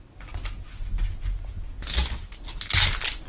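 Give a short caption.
Foil wrapper of a trading-card pack being torn open and crinkled as the cards are pulled out.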